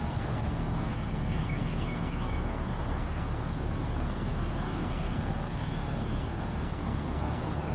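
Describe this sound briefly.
A steady, high-pitched chorus of insects.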